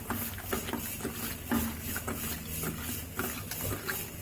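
Raw chicken gizzards being squeezed and mixed by hand in a wet marinade in a stainless-steel bowl: a run of irregular wet squelches and small clicks.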